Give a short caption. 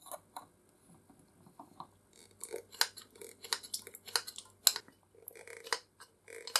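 Antique hand-pump oiler being pumped over a small steel can.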